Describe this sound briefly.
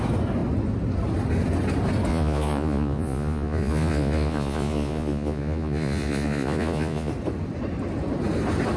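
Freight train rolling past: a steady rumble with the wheels clattering over the rail joints, repeating car after car.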